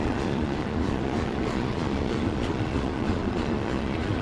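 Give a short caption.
Union Pacific intermodal freight train rolling past, its diesel locomotives' engines giving a steady low drone.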